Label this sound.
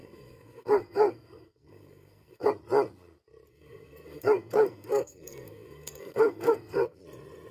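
dog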